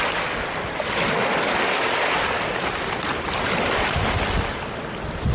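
Small sea waves washing onto a pebble shore, the wash swelling and fading twice, about one and four seconds in. A few low thumps near the end.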